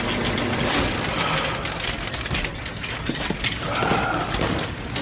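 Film projector running, with irregular sharp clicks and clatter over a steady mechanical hum; the loudest click comes about a second in.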